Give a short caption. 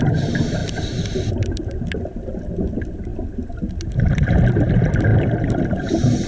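Scuba diver breathing through a regulator underwater.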